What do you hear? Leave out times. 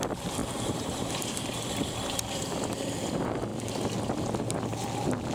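Yamaha outboard motor idling steadily, with wind buffeting the microphone.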